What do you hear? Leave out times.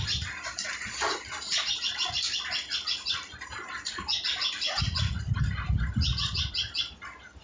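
Close-miked chewing and lip-smacking of a person eating naan dipped in dal by hand, in quick runs of small wet clicks.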